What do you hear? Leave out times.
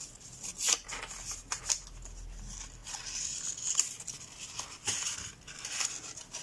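Thin kami origami paper faintly crinkling and rustling as it is folded, creased and tucked by hand, with scattered soft clicks.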